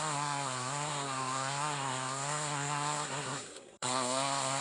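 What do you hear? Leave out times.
Yamamax Pro mini chainsaw's small two-stroke engine idling.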